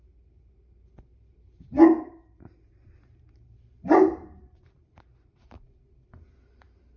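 A dog barking twice, one short bark about one and a half seconds in and another about two seconds later, with faint ticks in between.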